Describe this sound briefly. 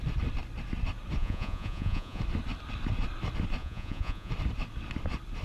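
Wind buffeting an action camera's microphone as it is carried on foot: a continuous low rumble broken by rapid, irregular thumps and knocks.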